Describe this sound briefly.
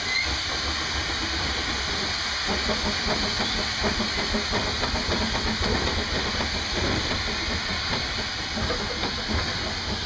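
Narrow-gauge steam locomotive hissing steam.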